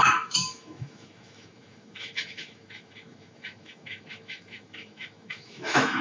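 Watercolour brush stroking and dabbing on mixed-media paper: a run of faint, short, scratchy strokes, roughly three a second, lasting about three seconds.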